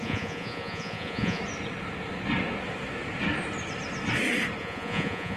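Steam locomotive approaching while working under steam, its chimney exhaust beats coming about once a second, the loudest about two-thirds of the way through.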